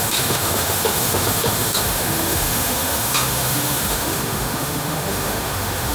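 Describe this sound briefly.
Metal ladle scraping and clanking against a steel wok as pieces of meat are stir-fried, over a steady sizzle of hot oil.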